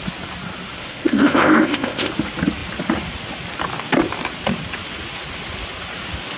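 Brief scuffling and rustling as a baby macaque plays with a rope on a concrete floor, about a second in, followed by a few scattered clicks and knocks, the loudest a single sharp knock near the middle.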